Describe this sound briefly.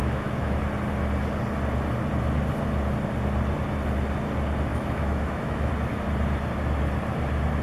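A passing ship's diesel engine running steadily: a low, regular throbbing beat over a steady hum and a wash of noise.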